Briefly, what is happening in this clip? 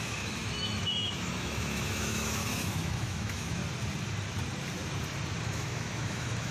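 Steady road traffic noise.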